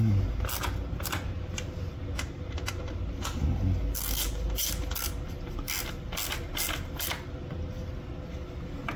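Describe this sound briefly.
Hand ratchet clicking in irregular runs of sharp ticks as bolts are run down snug in stages, with a few dull bumps of tool handling between runs.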